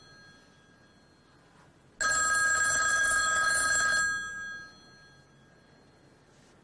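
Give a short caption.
Telephone ringing.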